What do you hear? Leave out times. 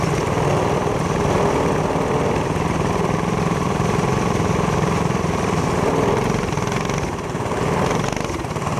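Racing go-kart engine running hard at speed, heard close up from the driver's helmet.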